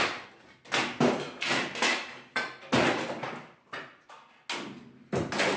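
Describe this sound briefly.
A long metal pry bar striking and prising at wooden ceiling battens and panelling during ceiling demolition: a run of irregular bangs, knocks and cracks of wood being forced loose, with brief lulls.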